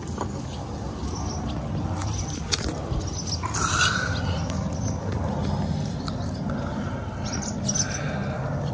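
Hens pecking at a bowl of cut fruit, beaks tapping in scattered clicks, with soft hen vocalizations and one louder call about three and a half seconds in, over a steady low rumble.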